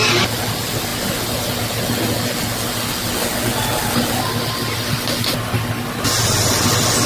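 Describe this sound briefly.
A CNC cutting machine running, with hissing and a steady hum. The sound changes abruptly several times.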